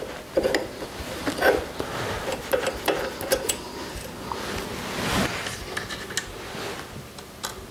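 Ring spanner working the main jet fitting on a motorcycle carburettor, with small metal parts handled: a scatter of light metallic clicks and taps.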